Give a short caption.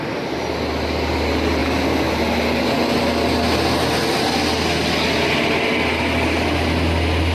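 Road traffic passing close by.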